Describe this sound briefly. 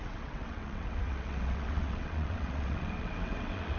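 Road traffic going by.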